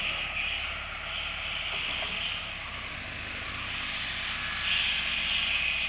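Mahindra Arjun 605 tractor's diesel engine running steadily while it powers the front loader's hydraulics lifting the bucket, with a hiss that grows louder about four and a half seconds in.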